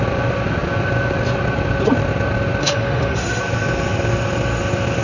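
TIG welding arc on a stainless steel pipe socket fitting: a steady high hiss starts suddenly a little past halfway and keeps going, over a steady hum. Two light clicks come about two and three seconds in, before the arc is struck.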